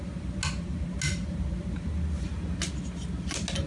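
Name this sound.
clicks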